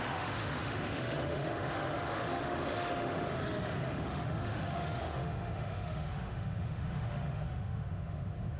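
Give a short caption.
Boeing 737's twin jet engines at takeoff thrust during the takeoff roll and climb-out, with whining fan tones over a steady rumble.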